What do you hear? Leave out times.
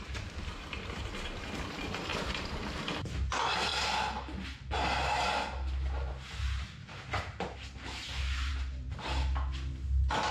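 Clunks, scrapes and knocks of a motocross bike being wheeled off a loading ramp and set on a bike stand.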